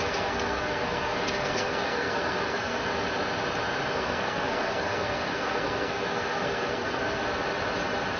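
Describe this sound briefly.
Steady cockpit hum of a Boeing 737 Classic full flight simulator, a level engine-and-airflow drone holding several fixed tones.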